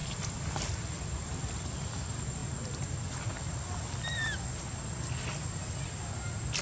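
Steady low rumble of wind on the microphone, with a thin steady high whine and scattered light rustles and clicks. About four seconds in comes one short high call that rises then falls, and a sharper click follows near the end.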